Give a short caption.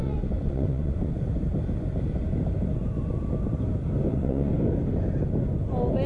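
Wind rushing over the camera's microphone in flight under a tandem paraglider, a steady heavy buffeting. Short voice sounds come through it now and then.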